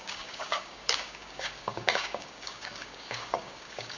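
Wooden spatula stirring and tossing fettuccine in sauce in a nonstick frying pan over a gas flame: irregular clacks and scrapes of wood against the pan, with a light sizzle beneath.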